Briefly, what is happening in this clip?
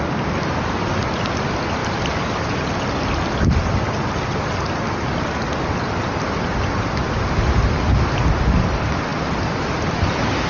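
Steady rain falling through a night thunderstorm, with a few brief low thumps.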